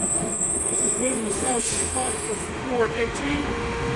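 Road traffic going by on the adjacent street, a steady rumble, with a thin high-pitched whine over the first two and a half seconds and a short hiss near the two-second mark.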